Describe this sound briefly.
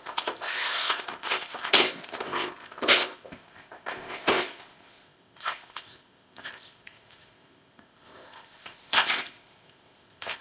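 Xyron adhesive machine fed by hand as paper pieces pass through it.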